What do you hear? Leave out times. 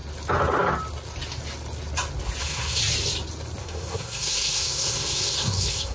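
Scattered clinks and knocks of kitchen dishes and utensils over a steady low hum.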